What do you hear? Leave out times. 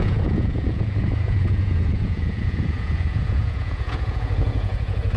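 Motorcycle engine running under way, with heavy wind rush on the microphone.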